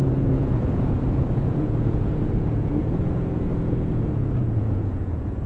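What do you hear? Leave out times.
Motorcycle engine pulling under throttle while riding, its note climbing in steps.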